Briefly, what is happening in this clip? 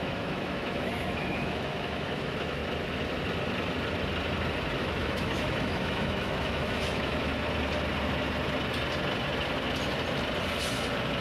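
Volvo FH16 heavy truck's inline-six diesel engine running steadily while manoeuvring.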